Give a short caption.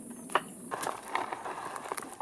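Knife chopping walnut kernels on a wooden cutting board.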